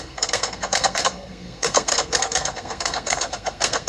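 Rapid, uneven light clicking, about five or six clicks a second, with a short pause about one and a half seconds in.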